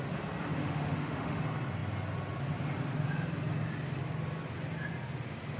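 Steady low engine rumble with no clear change.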